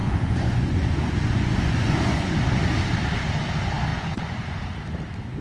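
Jet engines of a Boeing 737 airliner rumbling as it touches down and rolls out on the runway. The roar swells about one and a half seconds in and eases off near the end.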